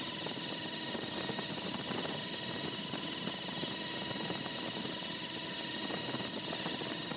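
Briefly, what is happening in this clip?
Small radio-controlled helicopter's motor and rotors running steadily with a loud high whine, heard from the camera on board.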